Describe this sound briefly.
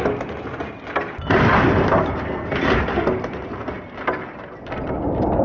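A Volvo XC90 rolling over in a crash test: a series of heavy crashing impacts as the SUV's body strikes the pavement while it tumbles.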